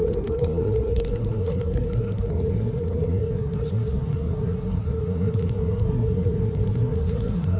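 Airliner cabin noise: a steady low rumble under a loud, constant mid-pitched whine, with faint crinkling of a paper napkin being handled.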